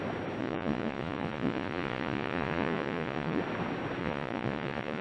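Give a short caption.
Shallow seawater washing in over coral sand on the rising tide: a steady, even wash of small waves.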